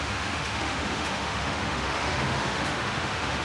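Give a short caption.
Model freight train running along the layout track, giving a steady, even rushing noise.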